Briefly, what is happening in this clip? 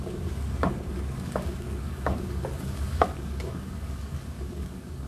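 Wooden spatula stirring and scraping minced chicken around a nonstick wok, with a gentle frying sizzle from the meat on a low flame.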